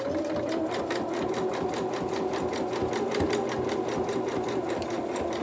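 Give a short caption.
Electric sewing machine sewing a zigzag stitch to neaten a seam edge. After a few brief clicks.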